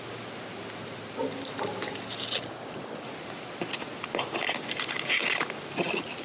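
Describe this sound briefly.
A small cardboard box of firecrackers being handled and opened: soft rustling of the packaging.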